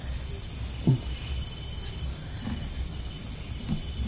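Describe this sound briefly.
Night insects.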